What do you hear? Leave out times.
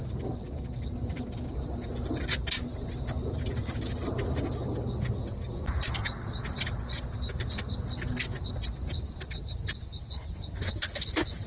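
Scattered sharp clanks and clicks from the metal frame of a Game Winner Climber 2.0 climbing treestand as it is handled and bolted together. Under them, a cricket chirps steadily in an even, pulsing trill.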